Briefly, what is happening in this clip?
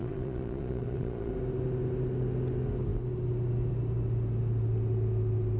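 Porsche 918 Spyder driving slowly.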